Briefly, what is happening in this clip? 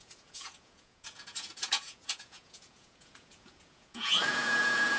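A few light clicks and knocks.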